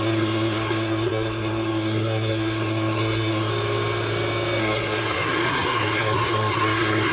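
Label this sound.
jet engine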